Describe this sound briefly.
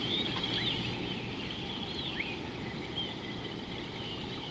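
A chorus of many birds chirping and calling continuously, with short quick notes overlapping, over a steady low background hum.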